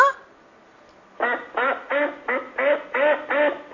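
Recorded duck quacking, played back: a run of about eight quacks at roughly three a second, starting a little over a second in.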